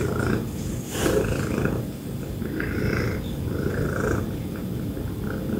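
Domestic tabby cat purring, a low steady rumble.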